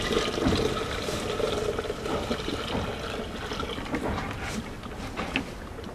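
Water poured from a bucket into a large aluminium pot of cañihua grain for washing: a steady splashing pour that gradually thins out, with a couple of short knocks near the end.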